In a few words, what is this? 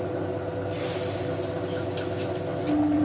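motor hum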